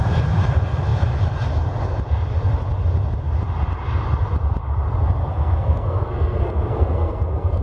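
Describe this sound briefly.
Boeing 737-800 jet engines running at high power as the airliner rolls along the runway.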